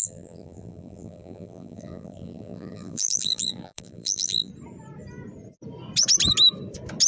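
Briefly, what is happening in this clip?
Cinereous tit (gelatik batu) singing in rapid strings of high, sharp notes.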